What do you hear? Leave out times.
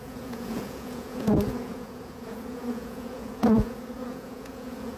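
A honeybee swarm buzzing steadily and close by, a deep hum with a higher tone above it, the bees stirred up as they are scooped off the tree trunk into a hive box.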